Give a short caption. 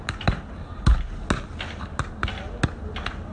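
Football being kicked and juggled on paving.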